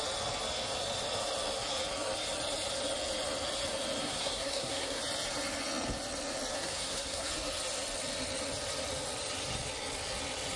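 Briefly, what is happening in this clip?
Electric davit winches running steadily, lowering an inflatable tender from the yacht's stern.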